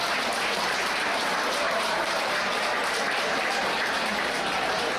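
A crowd applauding: many people clapping at once, dense and steady.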